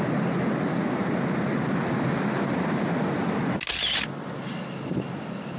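Steady wind rushing over the microphone, then about four seconds in a camera shutter firing, a quick two-part click. The wind noise is quieter after it.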